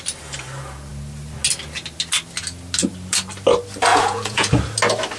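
Metal hand tools clicking and clinking, irregular single clicks, as a socket extension is fitted onto a wrench, over a low steady hum.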